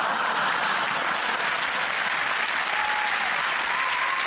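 Studio audience applauding, steady and dense.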